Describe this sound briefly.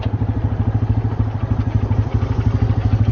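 Motorcycle engine running at low speed with a fast, even beat that grows gradually louder.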